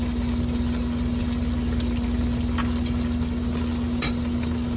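Cream sauce with chicken and fenugreek leaves simmering in a stainless steel pan as a metal spoon stirs it, over a steady low hum. The spoon clinks sharply against the pan once about four seconds in.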